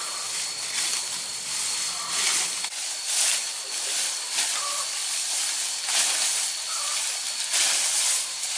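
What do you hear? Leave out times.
Grass and leafy undergrowth rustling and being cut with a hand knife, in many short irregular swishes and snaps, over a faint steady high-pitched tone.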